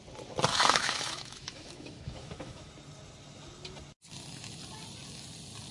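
A car tyre rolling over a green bell pepper stuck with toothpicks and crushing it: a loud crunching squelch about half a second in, then a few small cracks. After a cut about three and a half seconds in, a steady hiss.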